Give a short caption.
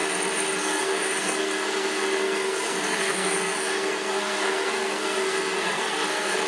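Belt grinder running steadily with a small steel fitting held against the belt.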